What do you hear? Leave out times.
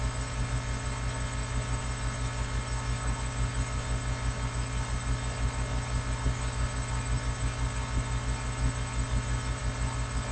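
A steady low hum with a fast, even throb underneath, unchanging throughout.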